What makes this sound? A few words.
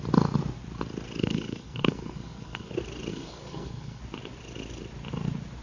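cat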